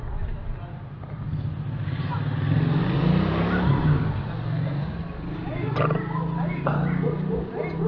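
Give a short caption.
Street ambience: voices of people talking nearby and a motor vehicle running.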